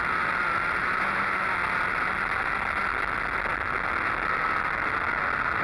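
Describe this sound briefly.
Go-kart engine running hard at speed on track, a loud steady drone whose pitch shifts a little as the kart goes through the corners and down the straight.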